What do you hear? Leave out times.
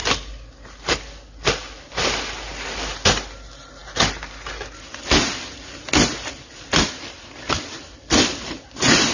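Overgrown grass and undergrowth being cleared by hand.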